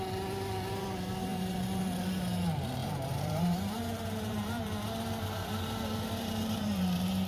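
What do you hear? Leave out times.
Gas-powered 1/6-scale RC race boats running at speed, their small two-stroke engines giving a steady high buzz whose pitch dips and climbs back several times as they go around the buoys.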